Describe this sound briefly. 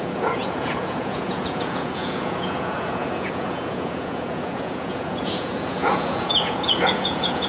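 Birds chirping.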